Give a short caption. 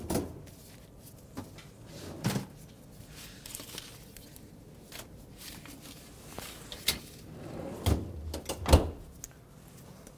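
Kitchen knocks and thumps, about eight separate ones spread out, from cupboard or drawer doors and a refrigerator door being opened and closed.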